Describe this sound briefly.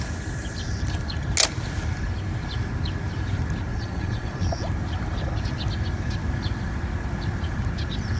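A few sharp clicks and knocks.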